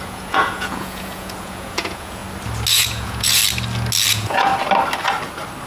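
Hand ratchet wrench clicking in three short bursts while loosening bolts on the Iron Duke four-cylinder engine's top end. A few sharp metallic clicks and knocks come just after, as the parts are handled.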